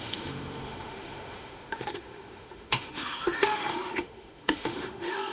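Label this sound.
cooking pot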